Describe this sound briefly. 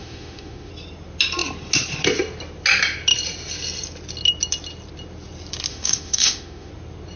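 Glass and ceramic dishes and cutlery clinking and knocking as they are handled, in irregular clusters of short clinks, some ringing briefly.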